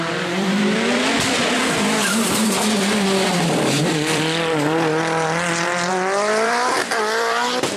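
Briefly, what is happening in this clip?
Lancia Delta Evo rally car's turbocharged four-cylinder engine at full race revs, its pitch dropping and climbing several times as it shifts and accelerates through the hairpin.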